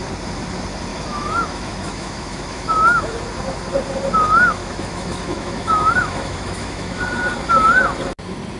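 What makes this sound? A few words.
whistled call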